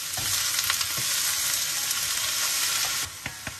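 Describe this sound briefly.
Cabbage, zucchini, carrot and seafood sizzling in a nonstick wok as they are stir-fried with a spatula.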